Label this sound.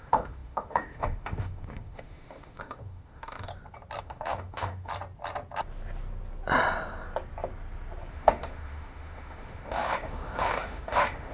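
ratchet wrench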